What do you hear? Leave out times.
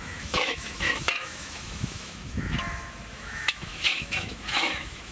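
Long metal spatula scraping and stirring around a large iron kadai, turning shallots, dry chilies and ground spices frying in oil. It comes as repeated scraping strokes over a sizzle.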